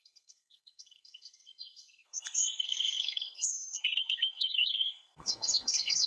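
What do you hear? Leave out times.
Small songbirds singing: after a short silence, faint high chirps build into rapid, high-pitched warbled phrases.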